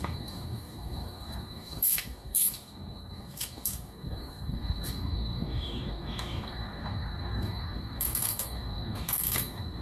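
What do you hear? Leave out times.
Ratcheting hand tool clicking as the screws holding a motorcycle's side fairing panel are backed out. A few scattered clicks come first.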